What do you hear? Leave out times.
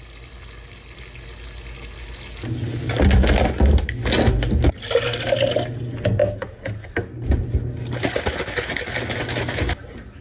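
Supplement bottle and foil protein-powder bag handled on a stainless-steel kitchen counter.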